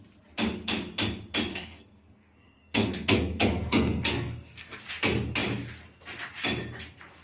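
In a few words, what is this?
hammer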